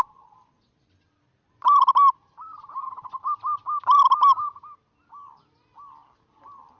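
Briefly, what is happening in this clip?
Zebra dove (perkutut) cooing.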